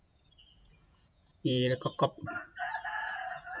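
A long, steady bird call, held for about a second in the background under a man's speech, after a quiet first second and a half with a few faint high chirps.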